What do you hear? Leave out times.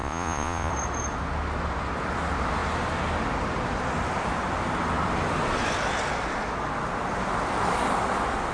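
Road traffic along a street.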